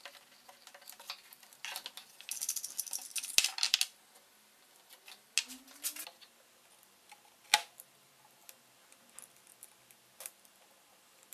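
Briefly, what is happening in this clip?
Scattered clicks, taps and knocks of small hard parts being handled and set down on a wooden board.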